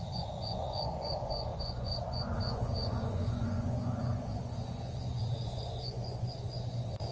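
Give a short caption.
Crickets chirping at night.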